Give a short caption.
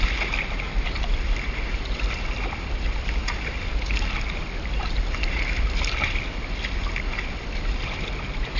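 Water sloshing and splashing against a sea kayak's hull and paddle on choppy water, with a steady low wind rumble on the microphone.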